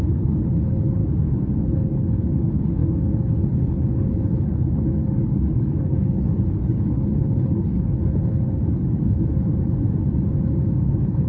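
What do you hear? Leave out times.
Cabin noise inside a Boeing 737 MAX 9 airliner in flight: its CFM LEAP-1B engines and the airflow make a loud, steady, deep rumble with a faint steady hum above it.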